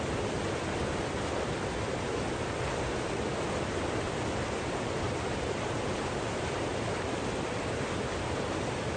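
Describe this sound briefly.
Fast river rushing over rocks, a steady, unbroken whitewater rush with no pauses or changes.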